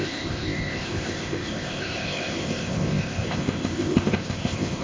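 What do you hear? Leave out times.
Norfolk Southern intermodal freight train's flatcars rolling past at close range: a steady rumble of steel wheels on rail.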